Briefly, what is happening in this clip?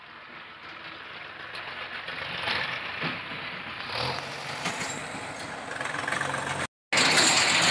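Diesel engine of a JCB 3DX backhoe loader running while it digs in earth.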